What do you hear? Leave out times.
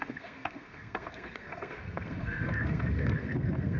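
Wooden-spoked handcart rolling over a dirt road, with irregular clicks and knocks from the cart, under a steady rumble of wind on the microphone.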